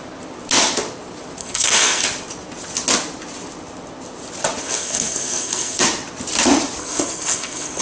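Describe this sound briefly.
A knife slitting packing tape on a cardboard box: irregular scratching and crinkling of tape and cardboard, broken by sharp clicks and taps.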